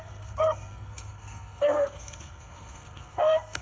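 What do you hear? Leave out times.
Rabbit-hunting beagles baying on a rabbit's track.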